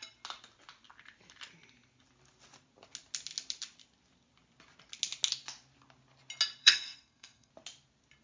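Tabletop handling of takeout seafood: crackling and rustling of paperboard takeout boxes and crab shells in a few short bursts, the sharpest a snap about seven seconds in.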